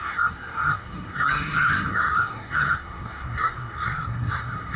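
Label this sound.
bird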